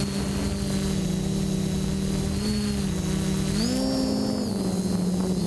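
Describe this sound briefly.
Quadcopter's electric motors and propellers humming in flight, heard from the GoPro on board: several close tones whose pitch shifts as the throttle changes.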